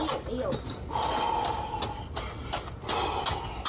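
A man breathing hard between pull-ups and push-ups in a weighted vest, with short sharp clicks throughout and voices in the background.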